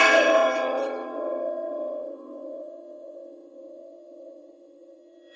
Rue de la Mairie, Douai, France - Douai (Nord) - Carillon du beffroi de l'hôtel de ville
Douai (Nord)
Carillon du beffroi de l'hôtel de ville
16h
France métropolitaine, France